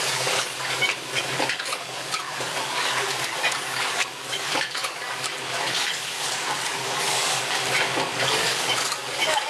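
Automatic micro switch assembly machine running: rapid, irregular metallic clicks and clatter from its assembly stations and index table, over a steady hum and hiss.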